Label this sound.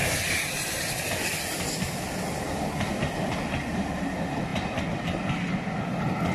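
steam locomotive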